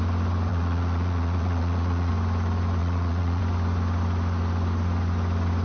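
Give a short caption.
Helicopter running steadily: a constant low, deep drone with a few fixed tones above it, unchanging in pitch and level.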